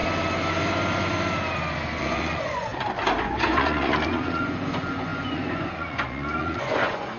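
XCMG wheel loader with a log grapple working: its diesel engine runs under a whine that rises and then falls, with knocks and clanks about three seconds in and again near the end.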